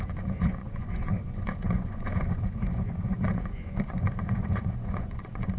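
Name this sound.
vehicle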